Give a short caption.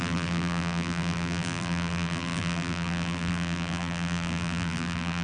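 A motor running steadily.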